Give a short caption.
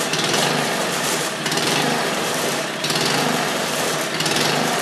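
1974 Tecumseh HT35 3.5 hp single-cylinder four-stroke engine running unevenly during carburetor adjustment.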